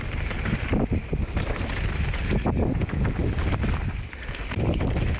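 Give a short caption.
Wind rushing over the camera microphone and mountain-bike tyres rolling fast over a dirt and gravel trail, with frequent knocks and rattles from the bike over rough ground.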